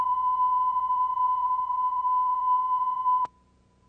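Steady 1 kHz line-up tone on the slate of a broadcast videotape, the reference tone for setting audio levels. It holds one pitch for about three and a half seconds, then cuts off suddenly with a click.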